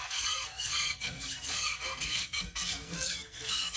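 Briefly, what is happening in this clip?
Wire whisk stirring a butter-and-flour roux in a cast-iron skillet, the metal wires scraping the pan bottom in a fast, rhythmic rasp.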